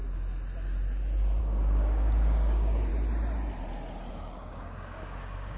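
A car passing on a country road: engine and tyre noise swells over about two seconds, then fades away.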